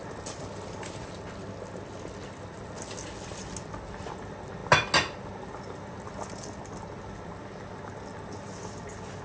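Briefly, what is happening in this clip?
Water with mutton boiling steadily in a cooking pot with a continuous bubbling hiss.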